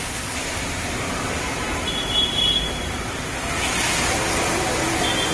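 Automatic gantry car wash running: its motor-driven rotating brushes make a steady loud noise. A short high tone sounds about two and a half seconds in and again briefly near the end.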